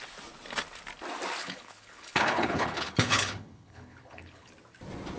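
Clattering and crunching as a boat anchor and its rope are carried over loose rocks and handled aboard a boat, with footsteps on stones. The loudest clatter comes about two and a half seconds in.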